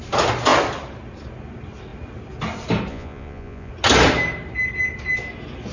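Microwave oven door opened, then shut with a loud clunk about four seconds in, followed by a few high keypad beeps as the cooking time is set.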